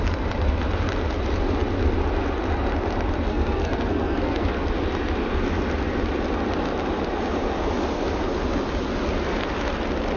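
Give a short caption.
Boeing 747 freighter's jet engines spooling up to takeoff thrust on a wet runway.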